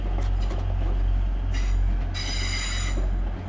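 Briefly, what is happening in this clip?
Class 180 Adelante diesel multiple unit departing, its underfloor diesel engines giving a steady low rumble as it passes. The wheels squeal several times in short high bursts as they run through the curves and points.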